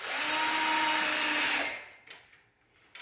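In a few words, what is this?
cordless drill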